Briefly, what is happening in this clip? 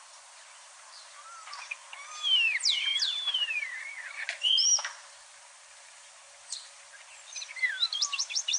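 Wild birds calling.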